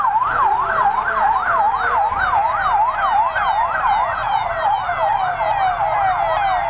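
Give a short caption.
Police patrol vehicle sirens yelping.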